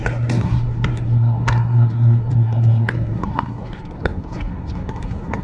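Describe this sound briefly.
Pickleball paddles striking hard plastic balls: sharp pops at irregular intervals, from more than one court, with indistinct voices.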